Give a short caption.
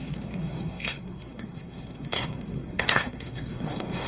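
Small plastic toy pieces and a plastic wrapper being handled on a hard tabletop: a few separate clicks and rustles.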